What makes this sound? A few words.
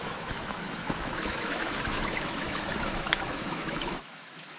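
creek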